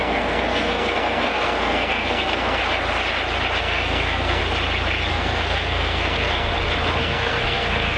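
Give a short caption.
Eurocopter EC155 helicopter's twin turboshaft engines and main rotor running as it approaches and rolls along the runway on its wheels in a rolling landing.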